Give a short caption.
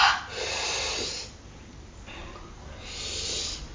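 A woman huffing hard breaths out through her mouth, about five in all.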